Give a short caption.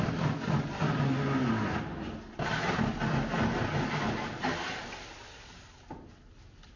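Loud rough scraping and crumbling as old foam and coating decor is broken out of a terrarium's back wall. It comes in two long stretches.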